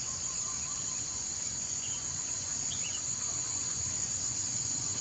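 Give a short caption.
Steady, high-pitched insect chorus with a fast pulsing texture, with faint, short chirps scattered through it.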